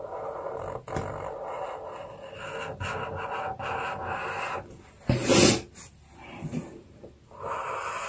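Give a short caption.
Marker tip rubbing on sketchbook paper in short strokes with pauses, with a few light taps.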